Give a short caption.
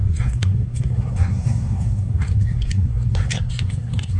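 A small black poodle gnawing a dog chew: a steady run of small clicks and crunches from its teeth, over a steady low hum.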